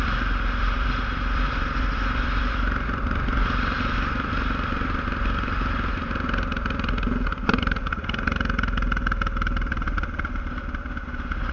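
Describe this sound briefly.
Vehicle engine and road noise while driving.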